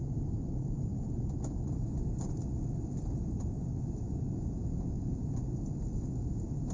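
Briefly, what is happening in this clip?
Steady low roar of an airliner's engines and rushing air, heard inside the passenger cabin on approach to landing, with a thin high-pitched whine held throughout.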